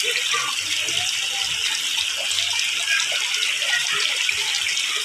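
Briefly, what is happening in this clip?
Shallow stream trickling steadily over stones and mud, a faint even water hiss.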